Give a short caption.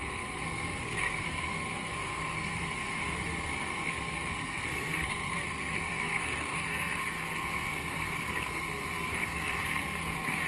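Outboard motor of a rigid inflatable boat running steadily, with wind and water noise.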